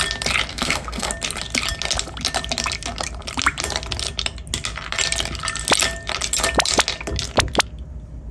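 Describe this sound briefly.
Ice cubes clinking against a glass bowl and sloshing in a soy sauce and sesame oil dressing as a plastic spoon stirs them.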